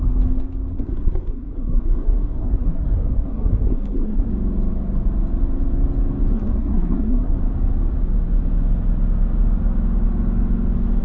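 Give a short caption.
6.2-litre V8 of a 2007 GMC Yukon XL Denali heard from inside the cabin, accelerating up to highway speed over a steady low road rumble.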